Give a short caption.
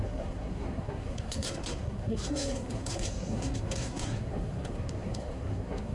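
Train station ambience.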